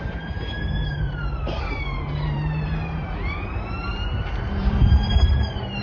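A siren wailing, its pitch rising and falling slowly, peaking twice, with a brief low rumble about five seconds in.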